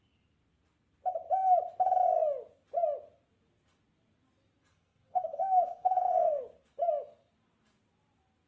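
Dove cooing: two four-note phrases about four seconds apart, each with a longer third note.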